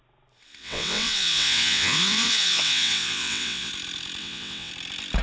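Two-stroke chainsaw revved hard twice, its engine pitch rising and falling with each rev, then dropping back slowly, as the running chain is used to open a glass bottle. A sharp tick comes about halfway through, and a low rumble near the end.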